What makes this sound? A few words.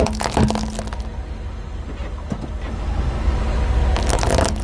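car tyre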